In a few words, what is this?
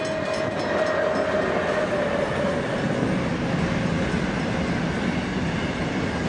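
train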